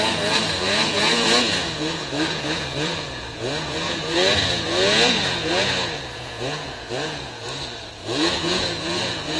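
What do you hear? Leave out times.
Snowmobile engine revving hard and easing off again and again.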